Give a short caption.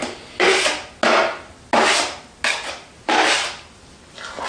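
Drywall knife scraping wet joint compound against the edge of a metal mud pan while loading it.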